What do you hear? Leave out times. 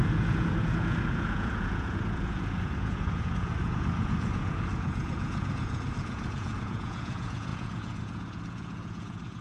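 The twin Pratt & Whitney R-2000 radial engines of a de Havilland Canada DHC-4 Caribou running at low taxi power, propellers turning, with a steady low drone.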